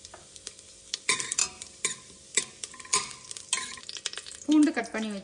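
Cumin seeds spluttering in hot oil in a steel pressure cooker: sharp, irregular pops that get louder and more frequent about a second in.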